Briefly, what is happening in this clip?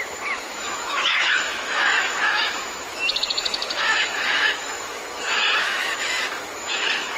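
Wild birds chirping and calling.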